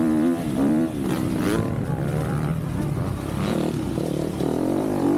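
MX2 motocross bike's engine heard from on board, its pitch climbing and dropping several times as the rider works the throttle and shifts through the corners.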